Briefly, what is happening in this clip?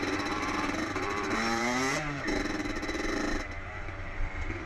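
Two-stroke dirt bike engine being ridden hard off-road, its revs rising and falling with the throttle and gear changes.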